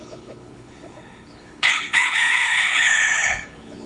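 Cuban gamefowl rooster crowing once: a loud call a little under two seconds in, with a brief catch just after it starts, held for about a second and a half, then falling away.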